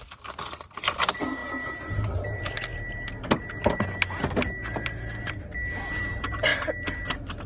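Keys jangling with clicks and knocks as someone gets into a car, then the car's engine starts about two seconds in and runs at idle. A steady high tone sounds on and off over the idle.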